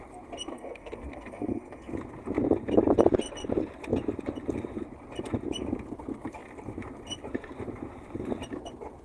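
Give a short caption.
Car interior while driving slowly over a rough dirt road.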